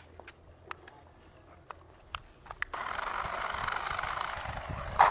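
A remote-control toy car's small electric motor and gears whirring as it drives, starting about three seconds in after a few light clicks and knocks.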